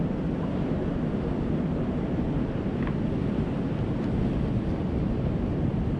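Steady low wind rumble on the microphone, mixed with surf noise from the sea.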